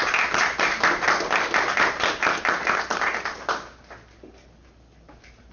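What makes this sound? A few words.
audience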